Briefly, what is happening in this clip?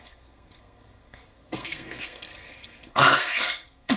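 A man coughing, burping and clearing his throat in a handful of short harsh bursts after swallowing a foul-tasting drink.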